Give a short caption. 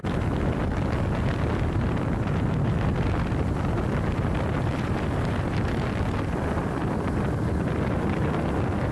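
Steady wind rushing and buffeting over the microphone of a camera carried along the road in a moving vehicle, mixed with low road and engine rumble.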